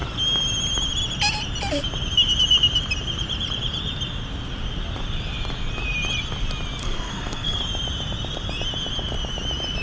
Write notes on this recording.
Laysan albatross dancing ... Sand Island ... Midway Atoll ... bird calls ... Laysan albatross ... canary ... open lavaliers on mini tripod ... voices ... traffic ... doors banging ...